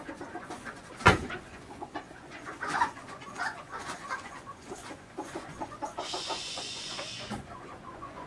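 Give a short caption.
A flock of chickens clucking in short, scattered calls, unsettled while being caught.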